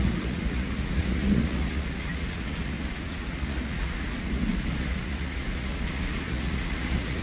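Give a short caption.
Thunderstorm: steady rain falling while thunder rumbles again and again.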